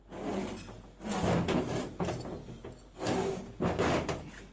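Stripped Victa Powertorque engine block being turned over and shifted on a steel-topped workbench: three bursts of metal scraping and knocking against metal.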